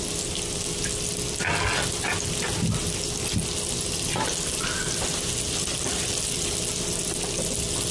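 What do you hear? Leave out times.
Fish frying in oil in a skillet, a faint steady sizzle, with a few scrapes and light knocks of a spoon and bowl as the next piece is dredged in flour.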